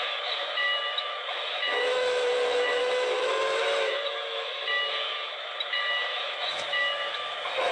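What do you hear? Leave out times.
Lionel RailSounds of a K-Line New York Central J1 Hudson O-gauge steam locomotive running slowly.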